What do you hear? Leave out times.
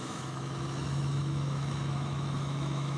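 International farm pulling tractor's engine running hard under load as it pulls a weight-transfer sled down the track.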